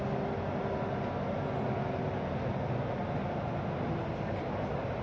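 Inside a moving NE81 diesel railcar: a steady running drone of the underfloor diesel engine and the wheels rolling on the track.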